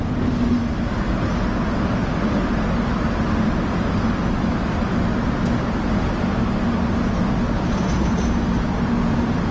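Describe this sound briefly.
Kirandul Express passenger train running through a tunnel, heard from an open doorway between coaches: a steady, loud noise of wheels on rails and the moving train.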